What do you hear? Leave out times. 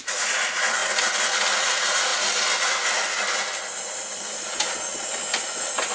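Hand-held gas torch.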